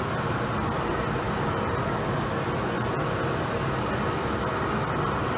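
Narrow-gauge steam locomotive venting steam: a loud, steady hiss.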